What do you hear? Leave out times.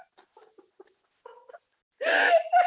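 Two women laughing heartily in bursts during a laughter-yoga exercise.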